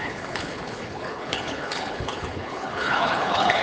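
Table tennis rally: sharp clicks of the celluloid ball off the paddles and the table over a steady arena murmur. Near the end, as the point is won, voices and shouts from the hall swell up.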